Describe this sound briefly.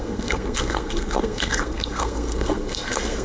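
Close-miked crunchy chewing of mala-spiced chicken breast cartilage, an unbroken run of crisp crackling bites over a steady low hum.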